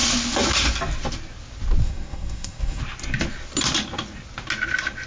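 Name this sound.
handling noise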